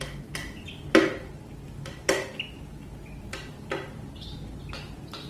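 Sharp taps and clinks on stainless steel food bowls, about nine in all and the loudest about a second in, as kittens and ducklings go at the bowls. A few short, high duckling peeps come between the clinks.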